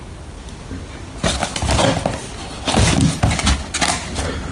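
A small cardboard box being handled and opened: quiet for the first second or so, then a run of short scrapes, rustles and taps of card against card and packaging.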